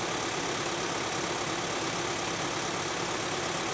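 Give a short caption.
VW Amarok's engine idling steadily as the ute creeps down a steep, eroded drop.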